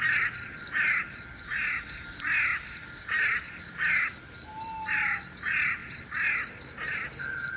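Night insects chirping in steady rhythm: a high, even pulse about three times a second over a lower rasping chirp repeating roughly every two-thirds of a second. A short falling whistle sounds once about four and a half seconds in.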